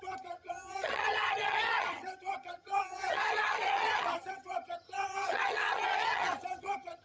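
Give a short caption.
A crowd of protesters chanting in unison.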